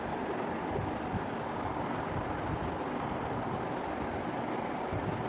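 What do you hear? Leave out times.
Steady rushing background noise throughout.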